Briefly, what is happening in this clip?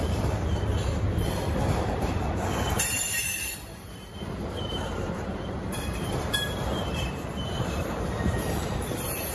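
Freight train of flatcars loaded with garbage containers rolling past, wheels and cars rumbling steadily.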